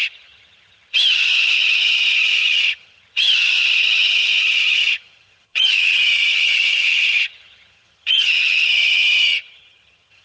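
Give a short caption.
A hawk calling.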